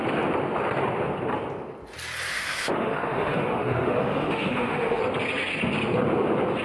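Toy slot cars racing round a plastic double-loop track: small electric motors whirring and the cars rattling along the track pieces, a steady rushing noise that drops out for a moment about one and a half seconds in.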